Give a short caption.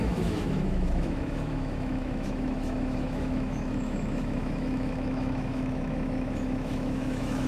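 Solaris Urbino 12 city bus heard from inside the cabin: its MAN D0826 LOH17 six-cylinder diesel idles.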